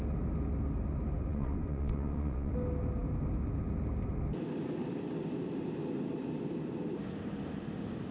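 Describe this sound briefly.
Steady vehicle engine and travel rumble in several short clips cut together, the sound changing abruptly at each cut.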